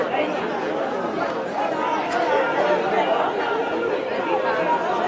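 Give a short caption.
Several people talking and calling out over one another at once: the chatter of football spectators close to the microphone.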